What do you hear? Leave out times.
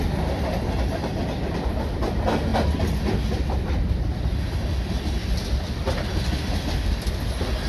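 Freight train cars (covered hoppers and tank cars) rolling past close by: a steady loud rumble with the clickety-clack of steel wheels over the rail joints.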